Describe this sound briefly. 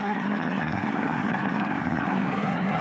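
Small engine of a homemade miniature tractor running at raised speed.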